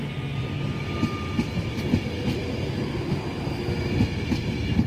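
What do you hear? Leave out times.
Class 390 Pendolino electric train departing and accelerating past, with a rising whine from its traction motors.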